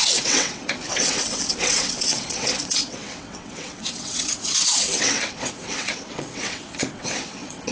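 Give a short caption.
Close-miked eating of crisp snack crackers, Homerun Ball choux cookie balls and Kkobuk layered corn chips: crunching, chewing and the small clicks of pieces being picked up and set down on a wooden board.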